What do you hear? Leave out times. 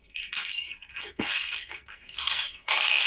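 A thin plastic bag holding small screws crinkling and rustling in the hands as it is worked open, in irregular bursts.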